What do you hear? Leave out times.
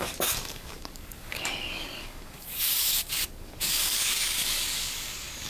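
Manual blood-pressure cuff pumped up with its rubber hand bulb.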